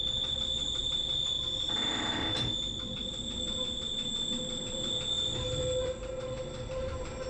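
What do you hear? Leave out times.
Metre-gauge electric railcar running downhill, heard from the cab: a steady rumble of wheels on track.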